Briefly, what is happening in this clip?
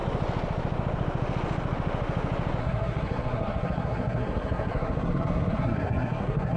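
KTM 250 Duke (third generation) single-cylinder engine idling steadily with a rapid, even pulse.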